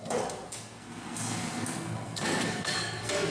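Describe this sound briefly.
CNC transformer lamination cut-to-length machine running: the steel strip is fed through while the punching heads and mitre swing shear stroke again and again, giving repeated sharp thumps and clacks at uneven spacing over a steady low machine hum.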